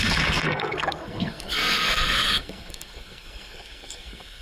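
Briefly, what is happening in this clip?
Open-circuit scuba diver breathing through a regulator underwater.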